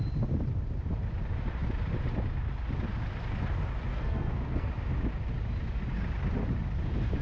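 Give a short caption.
Steady wind rumble on the microphone of a roof-mounted GoPro, mixed with the running and road noise of the car transporter truck that carries it.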